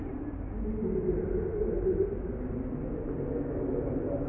Rue Jacques Cartier, Aix-les-Bains, France - Star et son public
Orelsan parle à son public au festival Musilac, sur l'esplanade du lac du Bourget, le son de la sono est déformé par les échos multiples sur les façades d'immeubles du quartier, captation sur un balcon avec ZoomH4npro.